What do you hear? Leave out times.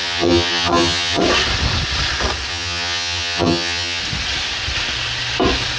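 A wooden spoon stirring shrimp and peppers in a frying pan, scraping and knocking against the pan in irregular short strokes over a light sizzle of frying.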